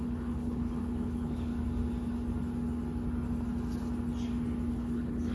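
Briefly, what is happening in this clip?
Steady machine hum with a constant low tone over a low rumble, unchanging throughout.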